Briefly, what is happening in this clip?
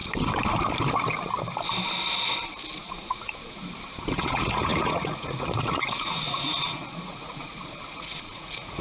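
Scuba regulator breathing heard underwater: each exhaled breath is a bubbling rush of bubbles.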